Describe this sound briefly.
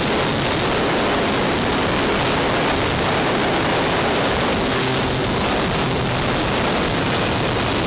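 Electric RC model Cessna 182 in flight, heard from its onboard camera: a high steady whine from the motor and propeller over loud rushing wind on the microphone. The whine shifts slightly up and down in pitch a few times with the throttle.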